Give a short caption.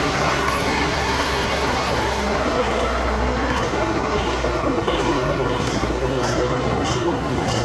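Engine machinery running steadily.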